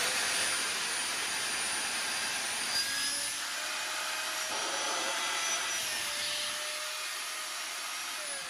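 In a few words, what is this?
vacuum motor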